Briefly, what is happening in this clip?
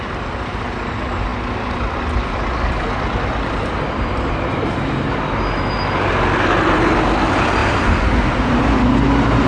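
Busy city street traffic.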